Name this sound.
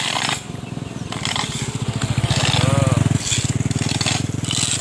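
hoe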